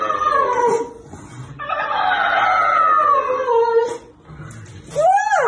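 Dog making long, high, wavering whining howls that sound like an elephant's trumpeting: one call ends about half a second in, a longer one slides down in pitch, and a short rising-and-falling yelp comes near the end.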